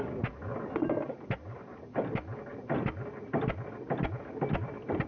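An old single-cylinder stationary engine running slowly, its exposed valve gear clacking in a run of sharp knocks, about three a second.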